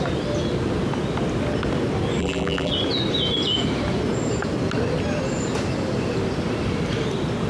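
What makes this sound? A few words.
birds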